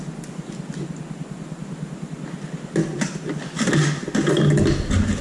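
Kitchen handling noises: a single snip of scissors at the start, quiet for about three seconds, then a sharp knock and a second or so of knocking and rustling as things are set down and moved on the counter.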